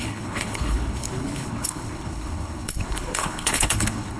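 Scissors snipping off leftover thread ends on a beaded piece: a few sharp clicks, most of them between about three and four seconds in.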